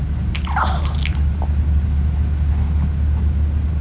Sound effects > Animals
Small Dog wheezing & coughing
Small dog wheezing, coughing, licking and breathing. 15-year old Chihuahua/Poodle mix.
animal, bark, cough, coughing, dog, licking, pet, wheezing